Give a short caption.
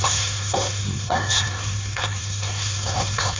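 Metal spatula scraping and clanking against a metal kadai as masala-coated mutton liver is stir-fried in oil with browned onions, over a steady sizzle.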